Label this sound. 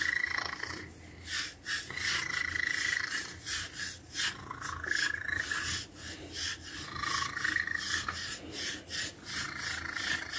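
scratching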